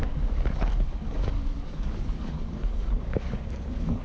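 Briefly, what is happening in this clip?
Vehicle driving over a rough, potholed dirt road, with heavy wind buffeting on the microphone, a low rumble, and frequent short knocks and rattles from the jolting ride.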